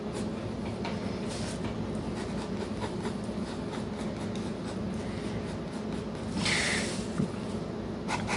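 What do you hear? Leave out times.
Pencil drawing on sketchpad paper: faint scratching strokes of graphite over a low steady hum.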